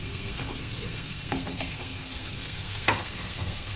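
Hot oil sizzling steadily in an aluminium kadai, with a wooden spatula scraping the pan a few times as a fried lump of asafoetida is lifted out. One sharper scrape or knock about three seconds in.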